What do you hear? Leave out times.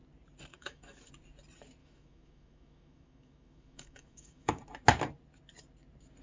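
Small scissors snipping through colored paper in a few quiet cuts.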